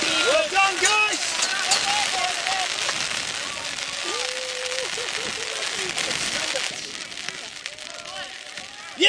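Spectators' shouts and cheers reacting to a shot on goal in a youth football match, fading after a couple of seconds into a steady outdoor hiss, with one more call about four and a half seconds in.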